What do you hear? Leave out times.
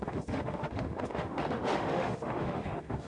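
Raging wind buffeting the microphone: a loud, gusty rush with irregular blasts.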